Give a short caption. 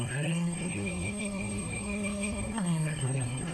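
Stepper motors of a CNC gantry machine whining as the thread-laying head makes a move.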